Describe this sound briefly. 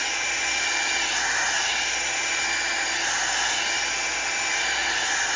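Revlon hand-held hair blow dryer running steadily, a rushing air noise with a thin whine.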